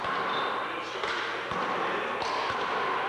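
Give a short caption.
A one-wall handball rally.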